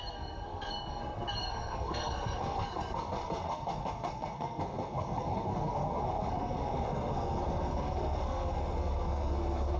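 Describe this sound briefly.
MBTA commuter rail train of bilevel coaches passing.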